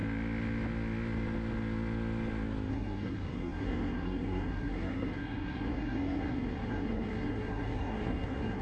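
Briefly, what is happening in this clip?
Bajaj Pulsar NS200's single-cylinder engine pulling hard uphill, heard from the rider's seat. The revs rise and fall with throttle and gear changes.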